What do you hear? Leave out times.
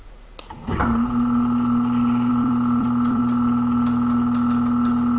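Power-Pole shallow-water anchor's hydraulic pump, running with a steady electric hum as the pole is cycled to purge air from the hydraulics.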